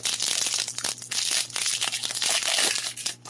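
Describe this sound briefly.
Foil Pokémon booster pack wrapper being torn open and crinkled by hand: a run of crackling rustles.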